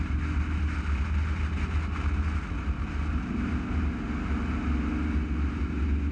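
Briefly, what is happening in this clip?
Race car engine running hard at speed, heard from the car itself, its pitch rising and falling as the driver works through the lap, over a heavy low rumble.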